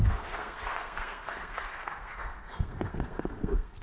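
Audience applauding, the clapping thinning out over the first few seconds, with a few low thumps near the end.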